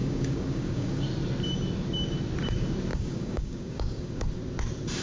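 M&R Gauntlet III automatic screen printing press humming steadily. It gives a few short high beeps, then a run of six sharp clicks about 0.4 s apart, and a short hiss near the end.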